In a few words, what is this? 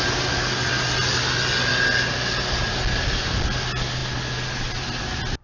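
combine harvester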